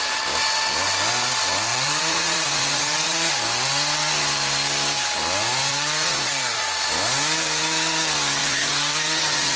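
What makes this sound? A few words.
chainsaw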